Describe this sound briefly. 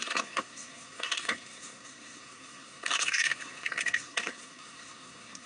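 A spoon clinking and scraping against stainless steel ring moulds on a baking tray as burger mix is dropped in and spread; irregular light clinks, with a few louder bunches of clinks.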